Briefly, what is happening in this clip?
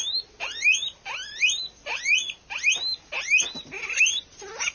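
Guinea pig squealing over and over while held down by hand.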